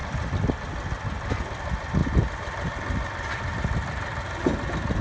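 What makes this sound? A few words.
forklift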